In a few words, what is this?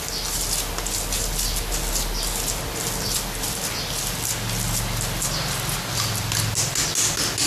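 slime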